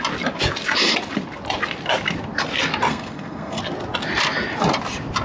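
Scattered knocks, rattles and rustles as a fiberglass step ladder with aluminium steps is carried and set down, with one louder sharp sound about half a second in.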